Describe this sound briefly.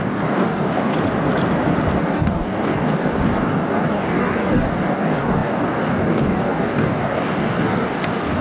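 Steady rushing of river water running over shallow riffles.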